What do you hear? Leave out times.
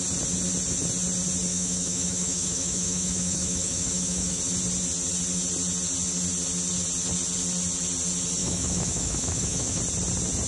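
Multirotor drone's electric motors and propellers whirring steadily, picked up by the craft's own onboard camera, with a constant high hiss over a low hum.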